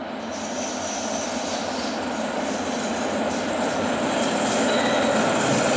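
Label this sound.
freight train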